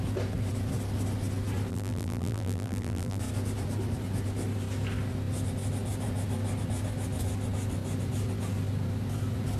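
Crayon scraping on paper in quick, repeated colouring strokes, faint, busiest in the second half, over a low steady hum.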